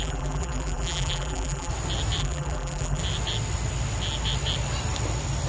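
Forest ambience: a steady high insect drone with short high chirps in pairs about once a second, over a low rumble.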